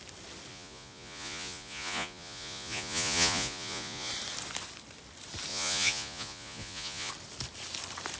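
Rustling and tearing of moss and undergrowth being handled and pulled while picking forest mushrooms, in a few short bursts, loudest about three seconds in.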